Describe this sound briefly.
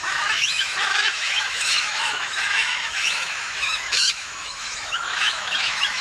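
A large mixed flock of parrots, small parakeets and macaws, calling all at once in a continuous shrill screeching chorus.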